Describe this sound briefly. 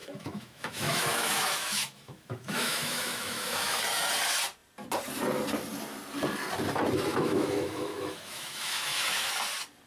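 An 8-inch steel drywall knife scraping premixed joint compound along metal corner bead as the finish coat is put on and wiped off. It starts as a run of short scrapes and taps.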